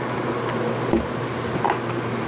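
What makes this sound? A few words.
handling noise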